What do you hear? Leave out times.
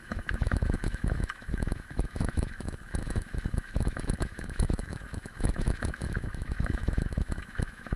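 Mountain bike rolling over a loose gravel road, heard through a camera riding on the bike or rider: tyres crunching on stones, with constant rattling and knocks from the bumps over a low rumble.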